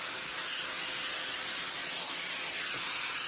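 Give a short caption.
Vacuum cleaner running steadily with a constant motor whine, used to suck the dust off a dusty old machine, with a few faint knocks.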